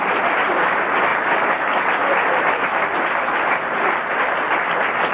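Theatre audience applauding and laughing, a steady dense clatter of many hands.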